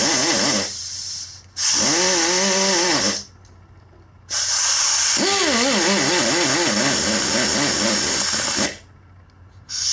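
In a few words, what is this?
die grinder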